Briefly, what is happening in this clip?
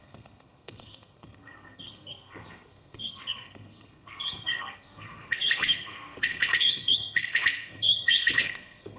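Caged quails calling, several birds at once.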